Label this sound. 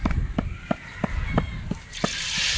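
frying food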